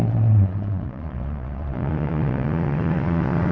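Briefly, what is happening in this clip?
1965 Ford Fairlane's 289 V8 revved and driven hard, the engine note rising and falling several times as it accelerates away.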